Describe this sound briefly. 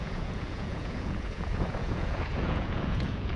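Wind buffeting the microphone of a downhill mountain bike in motion, a loud low rumble, with scattered sharp clicks and knocks from the bike rattling over rough ground.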